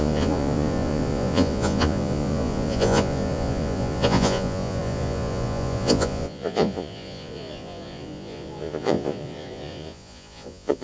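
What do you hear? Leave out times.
Lynk & Co 03 power window motor running with a steady hum as the door switch is held, with a few sharp switch clicks.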